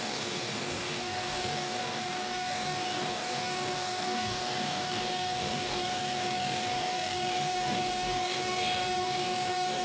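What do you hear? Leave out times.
MultiCam 3000 series CNC router cutting aluminum sheet with a vinyl overlay at a 120 inches-per-minute feed: a steady spindle whine over a constant rushing of air.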